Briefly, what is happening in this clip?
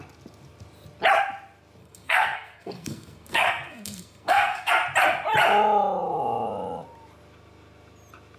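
A dog barking in short sharp barks, answered by a Siberian husky's drawn-out, wavering howl-like 'talking' calls that slide up and down in pitch.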